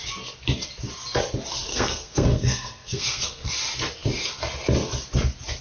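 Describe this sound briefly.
Hands kneading soft, sticky yeast dough of flour and fine semolina in a stainless steel bowl: irregular soft slaps and squelches.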